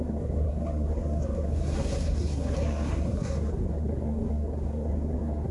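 Steady low hum inside a parked car's cabin, with faint brief rustles of a plastic cream tube being handled about two and three seconds in.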